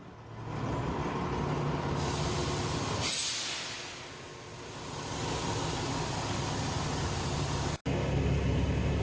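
Peterbilt 379 semi's diesel engine running as the truck and its dump trailer pull forward, with a short hiss of air from the air brakes about two and a half seconds in.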